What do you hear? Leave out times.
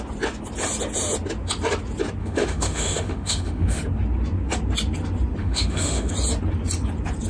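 Close-up eating sounds: fingers mixing rice and crisp fried strands on a metal plate, with chewing and mouth sounds. Small crackles and clicks come throughout, thicker in a few short patches.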